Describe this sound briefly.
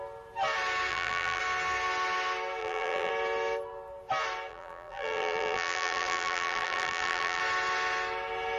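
Multi-tone train air horn sounding in long, steady blasts.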